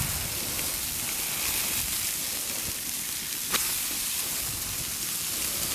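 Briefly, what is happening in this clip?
Campfire burning: a steady hiss of flames and embers with a few sharp crackles and pops scattered through it.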